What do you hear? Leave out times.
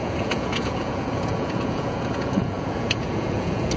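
Steady engine and tyre noise of a moving car heard from inside the cabin, with a few light clicks.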